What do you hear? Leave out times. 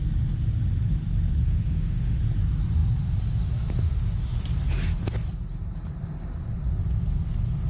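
Steady low rumble inside the passenger car of an ES2G Lastochka electric multiple unit running on the rails.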